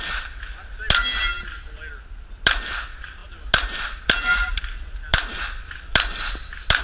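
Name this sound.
pistol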